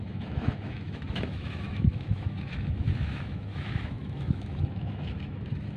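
Handfuls of crumbly charcoal powder poured from the hands onto a heap: a gritty, crunchy hiss that swells and fades with each pour, with a few soft thuds as clumps land. A low rumble of wind on the microphone runs underneath.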